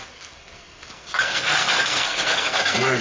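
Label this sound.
frying pan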